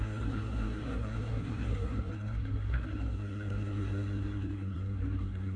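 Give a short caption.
Four-cylinder ministock race car engine running hard at racing speed, heard from inside the cockpit.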